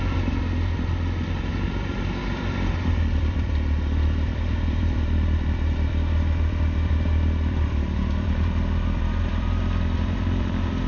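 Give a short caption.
John Deere 4052R compact tractor's diesel engine running steadily under load, driving a front-mounted Pronovost PXPL-80 PTO snowblower. The engine note shifts slightly in pitch now and then.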